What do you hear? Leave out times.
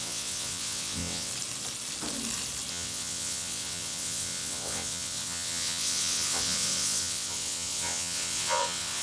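Strip loin steak sizzling in butter in a cast-iron skillet.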